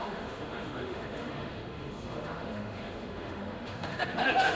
Aarau, Pelzgasse, evening, Schweiz - Pelzgasse1
Continuation of the evening walk through the quiet streets of Aarau, some talks, some water.